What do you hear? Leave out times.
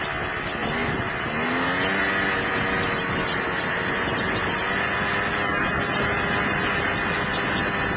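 Honda Pilot FL400 dune buggy's single-cylinder four-stroke engine running hard on the move, its pitch rising and falling several times as the throttle opens and closes.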